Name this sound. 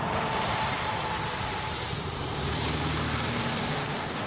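truck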